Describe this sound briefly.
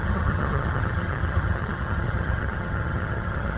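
Vehicle engine and road rumble heard from inside the load space while driving.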